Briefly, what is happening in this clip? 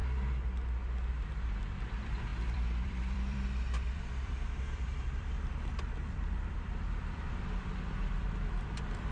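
Car engine heard from inside the cabin, pulling away from a standstill and accelerating. Its note rises and drops back several times as it goes up through the gears, over low rumble and road noise.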